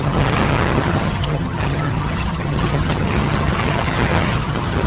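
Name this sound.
waves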